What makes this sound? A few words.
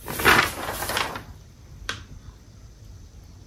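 packaging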